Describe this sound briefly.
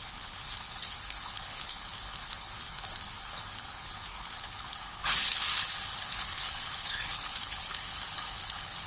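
Breaded zucchini cutlets sizzling as they shallow-fry in oil in a pan, a steady hiss with fine crackles.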